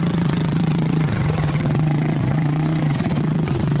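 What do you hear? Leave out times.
Briggs & Stratton engine of a modified Poulan riding lawn mower running steadily as it is driven through mud and water.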